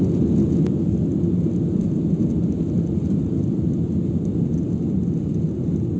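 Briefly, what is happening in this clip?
Jet engines of a Ryanair Boeing 737 at takeoff power, heard from inside the cabin as a loud, steady, deep rumble through the takeoff roll, liftoff and climb-out.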